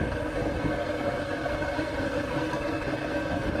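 Steady rumbling roar of hot burner exhaust flowing out of a long metal pipe, with a constant droning hum of several steady tones.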